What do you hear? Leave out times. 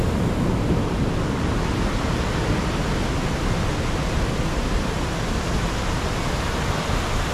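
Steady rush of the river Gacka's flowing water, with a strong low rumble.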